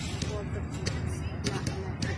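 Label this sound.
basketball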